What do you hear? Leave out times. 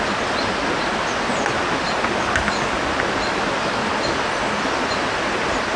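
Steady rushing of a forest stream.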